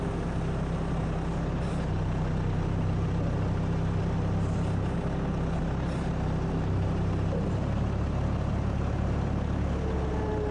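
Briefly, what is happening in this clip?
Front-loading garbage truck's engine running steadily under load with a steady low hum while its hydraulic front forks lift a plastic recycling container over the cab.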